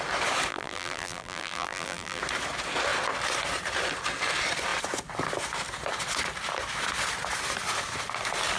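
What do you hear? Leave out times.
Brown paper being crumpled and rustled by gloved hands, close up: a continuous crisp crackling full of sharp crinkles.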